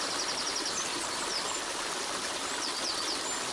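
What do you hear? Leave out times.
Steady running-stream sound, water trickling and splashing without a break.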